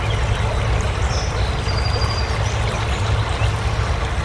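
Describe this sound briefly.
Steady outdoor background noise with a deep rumble, and a couple of faint high chirps.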